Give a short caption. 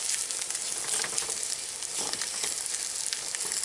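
Eggs and tuna frying in hot oil in a frying pan: a steady sizzle with many sharp crackles and spatters. A wooden spatula scrapes and pushes in the pan as the omelette is folded.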